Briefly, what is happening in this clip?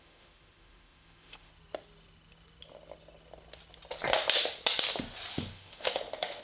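A cat scrabbling on a wooden floor as it bats at a ball of sellotape: a few faint clicks.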